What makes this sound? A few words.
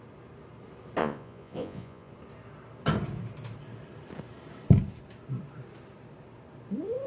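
cat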